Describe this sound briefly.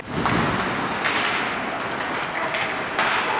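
Ice hockey in play: repeated sharp knocks of sticks and puck, including puck and bodies against the boards, over a steady rink noise with distant voices.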